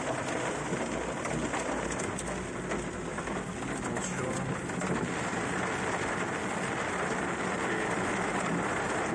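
Heavy rain drumming on a car's roof and windshield, heard from inside the cabin, as a hailstorm tapers off. A few sharp ticks of the last hailstones striking the glass stand out from the rain.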